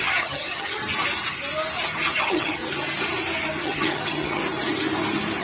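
Cow being hand-milked: thin jets of milk squirting into a steel pail, a repeated hissing swish.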